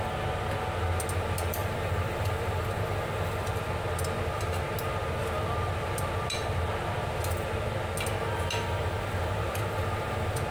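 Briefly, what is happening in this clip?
Metal tongs clicking against mussel shells, the frying pan and a plate as cooked green mussels are picked out of the pan, at irregular moments over a steady hum and hiss.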